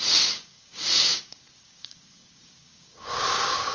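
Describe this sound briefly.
A person doing a physiological sigh, or double breath.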